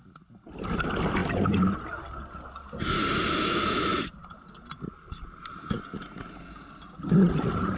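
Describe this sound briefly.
Scuba diver breathing through a regulator underwater.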